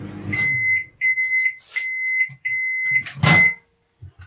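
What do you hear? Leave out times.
1000-watt microwave oven humming.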